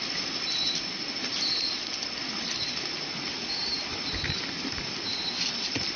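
Night stream-side ambience: a steady high-pitched insect drone with a short double chirp repeating about once a second, over a low steady rushing of the stream. One soft knock on the pebbles comes about two-thirds of the way through.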